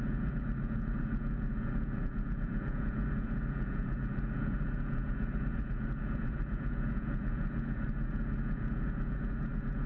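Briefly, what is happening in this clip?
Ford Mustang cruising at steady highway speed, heard from inside the cabin: a steady engine drone mixed with road noise.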